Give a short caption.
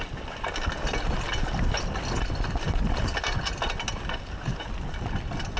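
Raleigh Ascent mountain bike rolling over a dry dirt and sand trail: a steady low rumble from the tyres, with frequent clicks and rattles from the bike as it goes over bumps.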